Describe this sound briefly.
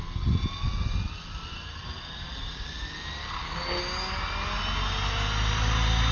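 Blade 700X electric RC helicopter spooling up on the ground.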